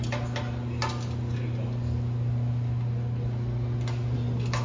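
A few sharp metallic clicks and taps of hand tools working on an engine on a stand, several in the first second and a couple more about four seconds in, over a steady low hum.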